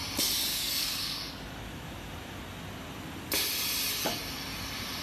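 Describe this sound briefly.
Die-cutting press working on a sheet of foam material.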